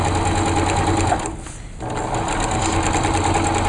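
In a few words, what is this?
sewing machine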